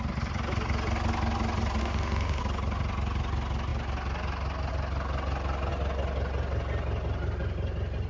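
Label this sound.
truck engine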